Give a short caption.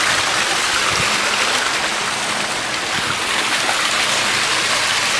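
Water running down a stone waterfall into a pool.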